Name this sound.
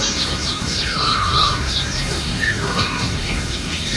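animal calls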